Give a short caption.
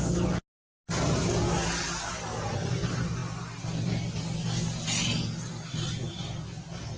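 A motor vehicle engine running with a steady low hum.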